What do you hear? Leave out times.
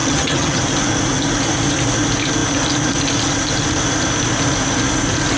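Fish rolls sizzling in hot oil in a frying pan.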